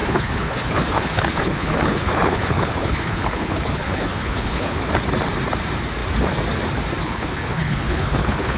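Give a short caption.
1965 Pontiac Bonneville's V8 engine accelerating.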